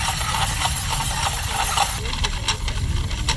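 Wind buffeting the microphone, with a few light clicks from the line reel on an old kite bar as it is handled.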